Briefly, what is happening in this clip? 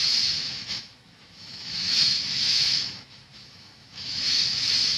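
Spinning hula hoop swishing.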